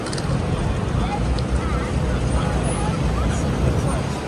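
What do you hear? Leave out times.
City street traffic with passers-by talking, under a steady low rumble of engines.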